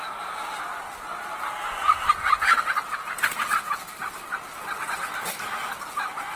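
A flock of caged laying hens clucking, with a run of louder, quick clucks from about one and a half seconds in until near the end.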